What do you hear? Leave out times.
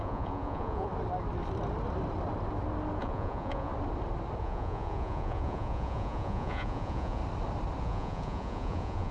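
Steady rushing wind on the microphone, heaviest in the low end, with faint voices underneath.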